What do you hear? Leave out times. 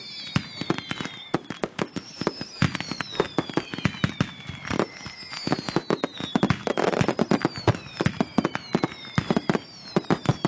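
Mascletà barrage.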